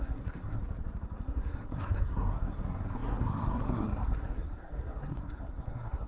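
Bajaj Pulsar NS200's single-cylinder engine running at low speed on a rough dirt track; the revs rise and then drop off about two and a half to four seconds in. Scattered clicks and knocks are heard over it.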